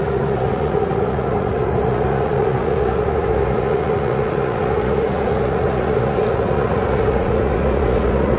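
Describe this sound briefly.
Articulated dump truck's diesel engine running with a steady drone while the hydraulic hoist raises the loaded bed and red soil slides out of it.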